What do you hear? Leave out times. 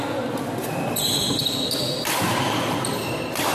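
Badminton rackets striking a shuttlecock several times during a fast doubles rally, each hit a sharp crack, over a steady murmur of crowd chatter.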